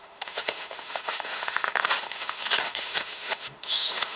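Cardboard mailer being pulled open and handled: a run of small crackles and scrapes of card, with one sharp snap a little under three seconds in and a short hissing scrape near the end.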